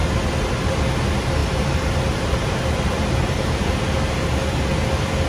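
Airbus A320 flight-deck noise on final approach: a steady rush, heaviest in the low range, with a faint steady tone above it.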